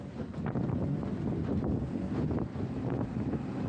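Small outboard motor on an open fishing boat running steadily under way, with wind buffeting the microphone and frequent short splashes of water against the hull.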